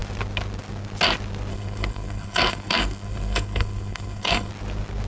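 Wooden hand loom knocking as it is worked: six sharp wooden clacks at uneven intervals, two of them in quick pairs about a third of a second apart.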